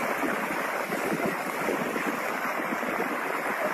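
Fast-flowing muddy floodwater rushing along a street, a steady unbroken rush of water.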